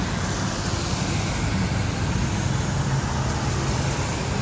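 Steady street traffic on a wet city road: a low rumble of car and motorbike engines under an even hiss.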